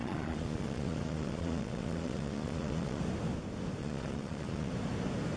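Ocean surf breaking on the beach: a steady, rushing noise of waves.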